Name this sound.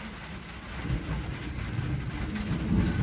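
mortar and pestle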